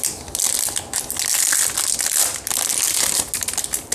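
Plastic packaging crinkling as a bubble-wrap bag and a clear wrapper around a gel polish bottle are handled: a dense, crackly rustle of many small clicks, loudest in the middle.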